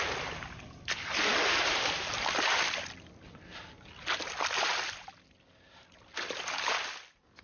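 Water sloshing and splashing in several separate swells, each a second or two long, growing fainter toward the end.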